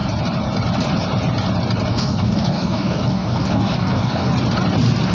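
Steady low rumble of a car's engine and tyres, heard from inside the cabin while driving through a road tunnel.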